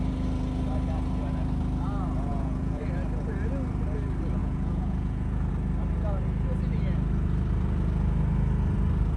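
A small engine on the boat running steadily with an even hum, with faint voices in the background during the first half.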